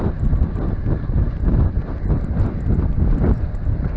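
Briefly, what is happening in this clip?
Wind buffeting the microphone of a handlebar-mounted camera on a moving B'twin Rockrider ST100 mountain bike, with a steady low rumble and occasional short knocks from the ride over the paved path.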